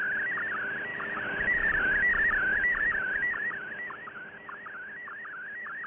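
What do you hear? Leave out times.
Shortwave radio picture transmission in MFSK64 mode received off the air.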